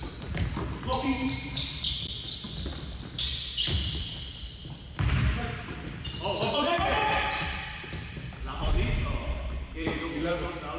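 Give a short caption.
Basketball bouncing on a hardwood gym floor in irregular dribbles and thuds, echoing in a large hall, with short high squeaks between them.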